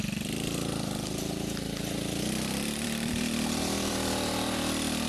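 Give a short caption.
2012 Gio Spyder 70cc mini ATV engine running as the quad circles.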